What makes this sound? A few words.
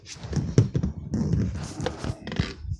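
camera handling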